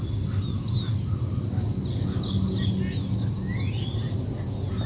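Insects trilling in one steady high-pitched band, with a few short rising chirps over it.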